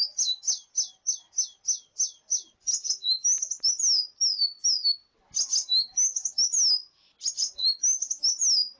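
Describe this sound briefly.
Kolibri wulung sunbird singing.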